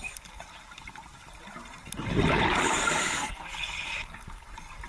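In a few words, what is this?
air bubbles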